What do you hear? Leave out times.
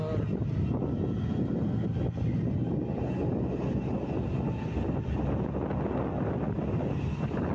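Car engine running with road and wind noise, heard from inside the moving car.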